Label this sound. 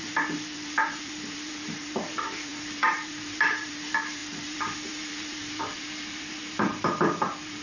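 stirring spoon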